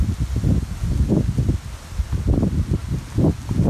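Gusty wind buffeting the microphone in low, uneven rumbles, with leaves rustling.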